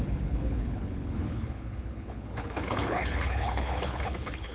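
Epson L360 inkjet printer starting a nozzle-check print: a low hum, then from a little past halfway, its motors whirring with clicks as the mechanism gets moving.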